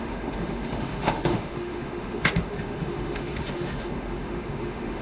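Soldering and handling work on a power-supply circuit board: a few light ticks and taps over a steady low hum.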